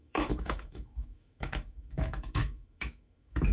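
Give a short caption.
Stamping-platform work with a clear stamp.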